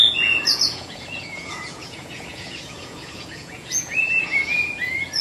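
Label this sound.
flycatcher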